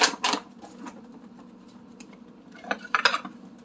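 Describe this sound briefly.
Wooden spoon stirring a wet oat and banana batter in a baking dish.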